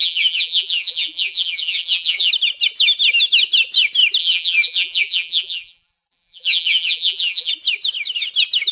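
Canary singing: a fast, even run of repeated sweeping chirps, several a second. It breaks off for a moment about five and a half seconds in, then starts again.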